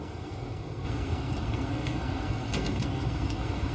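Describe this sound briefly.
Kitchen clatter from food preparation: a few light clinks and knocks of utensils and dishware.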